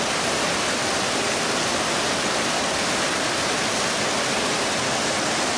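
A steady rush of a rocky mountain stream in spate, water pouring fast over and between boulders at a high monsoon flow.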